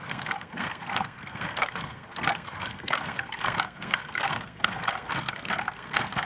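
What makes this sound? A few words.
crowd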